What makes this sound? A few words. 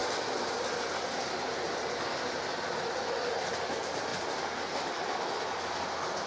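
model train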